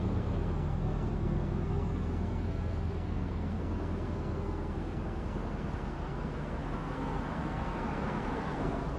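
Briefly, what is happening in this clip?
City street traffic: vehicles driving past.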